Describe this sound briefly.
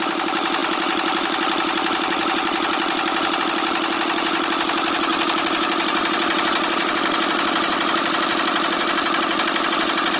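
Single-cylinder water-cooled horizontal diesel engine of a walking tractor, running steadily at a constant speed.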